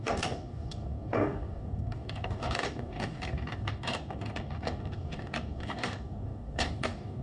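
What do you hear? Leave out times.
Scattered light clicks and clacks of plastic and metal parts as a Paslode Impulse CoilMaster IM50S gas coil nailer is handled and its fuel cell is pulled out to make the tool safe. The clicks come irregularly.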